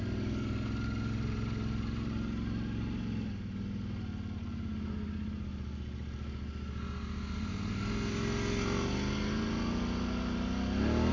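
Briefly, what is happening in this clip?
ATV engine running while riding a dirt trail, its revs rising and falling.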